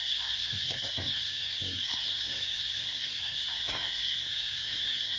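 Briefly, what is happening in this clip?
Steady high-pitched drone of insects.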